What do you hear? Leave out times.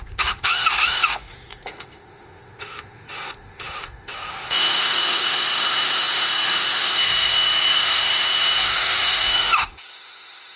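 Hart cordless drill boring a hole down into a turned wooden fishing-lure body to hold a lead weight.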